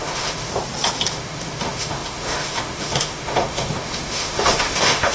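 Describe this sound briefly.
Handling noises: scattered light clicks, knocks and rustling as an upright vacuum cleaner's power cord is unwound and dragged and someone moves about on carpet.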